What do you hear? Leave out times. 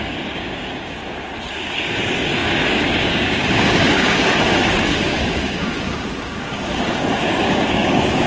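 Sea waves breaking and washing up a pebble beach.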